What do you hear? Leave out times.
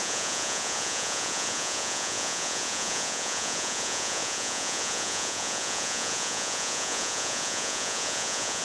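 Water pouring in sheets off an artificial rock waterfall into a swimming pool: a steady, even rush of splashing water with a bright hiss.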